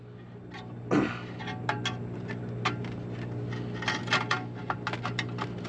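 A hammer tapping the end of a flat-head screwdriver to knock out the concentric knockout rings in a metal electrical disconnect box, giving a run of sharp metallic taps and clicks with one longer ringing strike early on. A steady low hum runs underneath.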